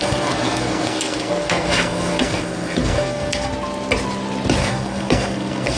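Squid and garlic scapes stir-frying in a sauce-coated pan: a steady sizzle, with the spatula scraping and knocking against the pan at irregular moments about once a second.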